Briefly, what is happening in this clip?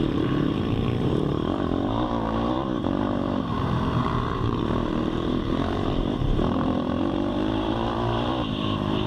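Pit bike engine at race pace, heard close up onboard: the revs climb and fall over and over as the rider works the throttle and gears.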